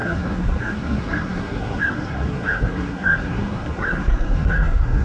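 A bird calling over and over, short notes that rise and fall, about one every half second to three-quarters of a second, over a low wind rumble.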